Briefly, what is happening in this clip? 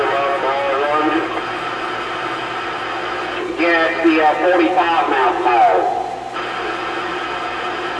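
Voices of other CB stations heard through a Kraco CB base radio's speaker: three stretches of talk with steady radio hiss between them.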